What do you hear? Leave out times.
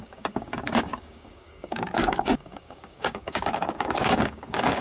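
Handling noise from a boxed pair of action figures: irregular clicks and taps of hard plastic.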